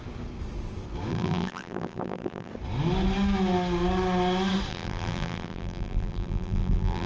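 Chainsaw revving in bursts: its pitch climbs, holds high for about two seconds and drops back, with a short rev just after and another climb near the end. A few sharp knocks come about one and a half seconds in.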